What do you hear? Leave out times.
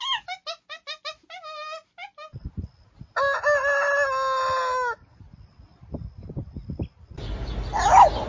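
A run of short calls falling in pitch.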